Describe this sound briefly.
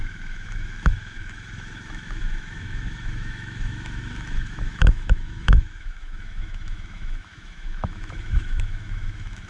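Motorcycle engine running at low speed along a rutted, muddy dirt road, with scattered sharp knocks and rattles from the bike jolting over bumps.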